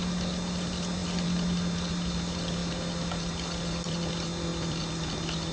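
River water running and lapping, under a steady low hum that sinks slightly in pitch, with a single sharp click about three and a half seconds in.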